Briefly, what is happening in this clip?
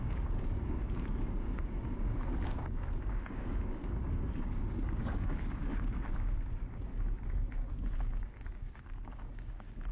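Wind buffeting the microphone of a camera riding on a moving bicycle, with tyres crackling over a gravel track.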